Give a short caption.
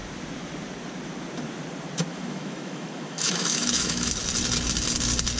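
Stick welding steel with 7018 rods on an AC buzz-box welder.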